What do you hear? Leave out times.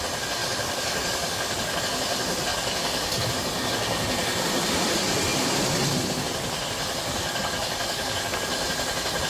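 Passenger express train running at speed, heard from inside a coach: a steady rumble and rush of the wheels on the rails.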